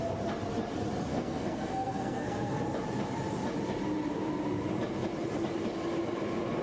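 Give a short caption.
Hankyu electric train pulling away alongside, its traction motors whining in a pitch that rises steadily as it gathers speed, over the rumble and clack of wheels on the rail joints.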